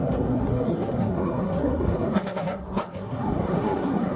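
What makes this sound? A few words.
bus horn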